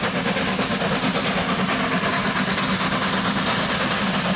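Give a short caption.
A steam-hauled freight train approaches and passes close by.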